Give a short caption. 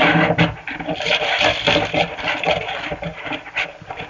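Plastic hand-operated vegetable chopper handled and worked with green chillies inside.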